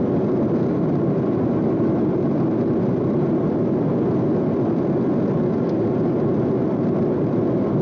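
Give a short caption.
Steady cabin noise of an Airbus A330-300 airliner in cruise: an even rush of airflow and engine drone heard from inside the cabin at a window seat.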